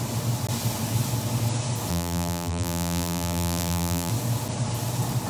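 Vegetables sizzling steadily in a hot frying pan as they are stirred, over a low steady hum.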